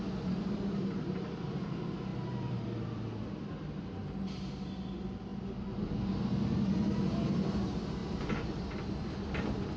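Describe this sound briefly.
Cabin noise of a 2010 MAN Lion's Classic city bus under way, its MAN E2876 CNG engine and road noise running steadily, with scattered knocks and rattles from the soft suspension and interior fittings.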